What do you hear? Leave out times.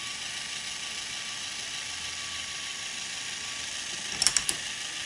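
K'Nex ball machine running.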